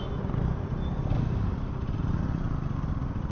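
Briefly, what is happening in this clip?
Motorcycle engine running under the rider with wind buffeting the microphone, its pitch rising and falling as the bike slows and picks up again.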